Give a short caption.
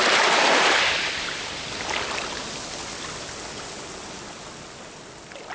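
Ocean surf: a wave washing up the shore.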